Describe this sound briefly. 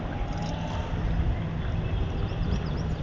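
Steady drone of a distant engine, holding an even low pitch throughout.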